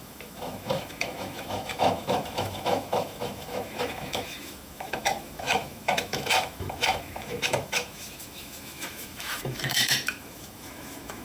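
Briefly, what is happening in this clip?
Snap-off utility knife blade scraped over the old wooden horn of a hand plane, in irregular runs of short scraping strokes. A few sharp clicks are mixed in.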